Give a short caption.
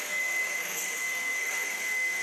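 Four-spindle PCB CNC drilling machine running while it drills a stack of circuit boards: a steady high whine over a loud, even hiss.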